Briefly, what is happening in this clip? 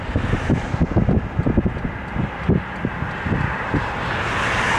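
Road noise of a moving car with wind buffeting the microphone.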